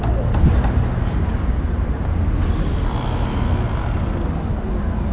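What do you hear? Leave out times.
Outdoor city-square ambience.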